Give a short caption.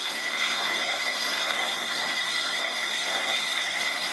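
Lathe tool cutting inside a cast brake drum as it spins: a steady metallic cutting noise with a high, even whine.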